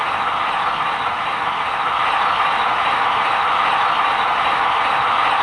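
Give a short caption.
Factory sound decoder in a Roco H0 model of a ČSD T752 diesel locomotive playing its diesel engine sound through the model's small speaker: a steady, thin, rattly running noise.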